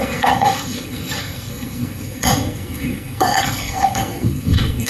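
Metal spoon stirring thick melted jaggery syrup in a ceramic bowl, with faint scattered clinks and scrapes against the bowl's side. The sharpest knock comes about two and a half seconds in.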